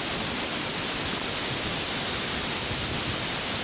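Steady, even hiss of outdoor background noise, with no distinct knocks, voices or tones.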